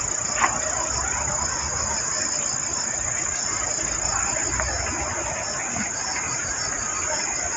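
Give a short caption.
Crickets chirring in a steady, high-pitched insect chorus.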